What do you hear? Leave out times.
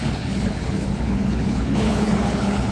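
Heavy trucks passing on a rain-soaked highway: the steady low drone of a diesel engine over the hiss of tyres throwing up spray from the wet road.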